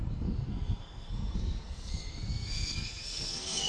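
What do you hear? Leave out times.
Arrma Typhon TLR electric RC buggy accelerating hard.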